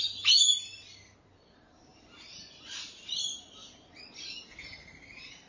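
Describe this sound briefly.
Rainbow lorikeets chattering.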